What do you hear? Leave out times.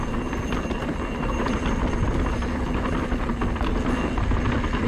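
Mountain bike rolling steadily down a dirt singletrack: tyres crunching over dirt and small rocks, and the bike's chain and frame rattling, with wind buffeting the helmet-camera microphone. A faint steady high whine runs through it.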